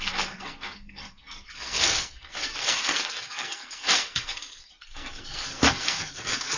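Irregular rustling and crinkling, with short sharp clicks and ticks, from trading-card packaging and cards being handled on a table.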